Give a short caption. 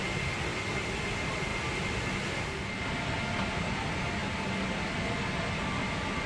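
Steady rush and hum of an airliner cabin's air conditioning inside a Boeing 777-300ER, with a thin, steady high whine running through it.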